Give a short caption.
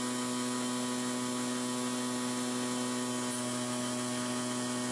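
Brushed DC motor running steadily at high speed, about 7,100–7,400 rpm, on a battery bank: a steady electric whine over a hum.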